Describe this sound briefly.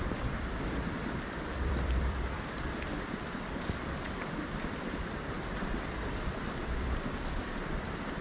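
Steady hiss of light rain falling on a wet street, with a few faint ticks from a calico kitten eating wet cat food from a plastic tray. A low rumble comes and goes underneath.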